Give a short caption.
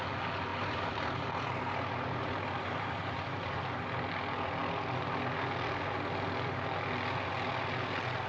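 Small helicopter flying low overhead.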